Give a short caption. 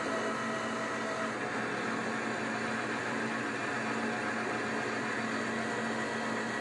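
Bandsaw running steadily and cutting a block of scrap wood, with a constant motor hum and a few held tones.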